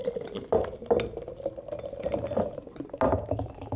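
Nitro stout pouring from a widget can into a pint glass in one steady pour: a quiet run of liquid with a fine fizzing crackle, and a few louder glugs from the can, about a second in and again near three seconds.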